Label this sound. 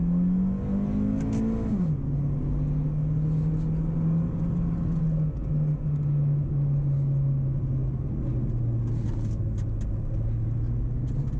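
car engine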